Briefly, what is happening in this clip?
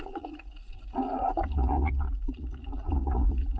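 Underwater sound picked up by a camera: a steady droning hum that comes and goes in long stretches, with scattered sharp clicks and knocks.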